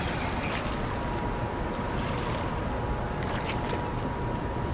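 Steady rush of river current, with a hooked smallmouth bass splashing at the surface of the shallow water a few times.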